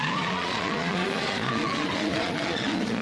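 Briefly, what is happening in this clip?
Cars drifting on pavement: tyres squealing in long, wavering screeches over engines revving up and down. Loud throughout.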